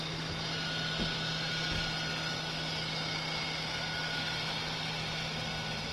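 Fan-Tastic Fan RV ceiling vent fan running with a steady low hum. The hum stops near the end as the fan switches itself off with the vent lid closed, the way it does when the rain sensor trips.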